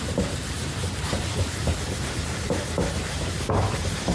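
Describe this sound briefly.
Polishing compound being rubbed by hand over a hazy plastic headlight lens with an applicator, a faint scratchy rubbing. It comes in three brisk spells of quick back-and-forth scrubbing strokes.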